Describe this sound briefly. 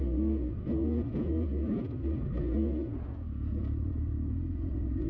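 Off-road motorcycle engine running under riding, its pitch rising and falling with the throttle, with scattered clicks and rattles.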